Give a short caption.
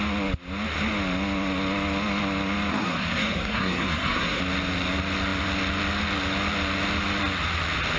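Honda CRF250R's single-cylinder four-stroke engine running under load on a dirt trail, its pitch rising and falling with the throttle and gear changes.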